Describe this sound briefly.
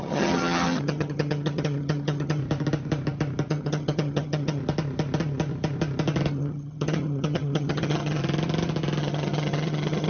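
Drag-race motorcycle with a 200 cc horizontal-cylinder (sleep) engine launching at full throttle. Its revs climb and drop again and again through the gears as it runs away down the strip and fades. After a cut.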